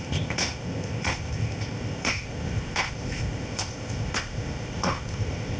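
Butcher's knife chopping into a cow's head on a wooden block: about eight sharp, short strikes, roughly one every two-thirds of a second.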